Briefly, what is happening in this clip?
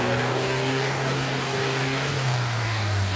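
UAZ off-roader's engine revving hard under load while it churns through deep mud, the revs climbing and holding.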